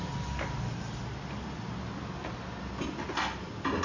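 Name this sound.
kitchen clatter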